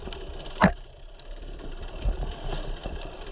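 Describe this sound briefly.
Dirt bike engine running steadily as the bike rides a rocky trail.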